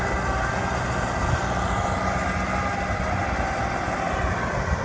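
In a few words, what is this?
tractor engine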